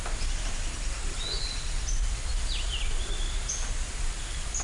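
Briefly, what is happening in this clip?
Outdoor ambience: a steady low rumble of wind on the microphone, with birds chirping on and off.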